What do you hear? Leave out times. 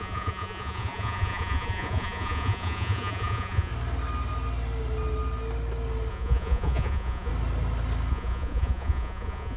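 Cat mini excavator's diesel engine running steadily as it digs, a constant low drone. A backup alarm sounds over it in three runs of short, even beeps.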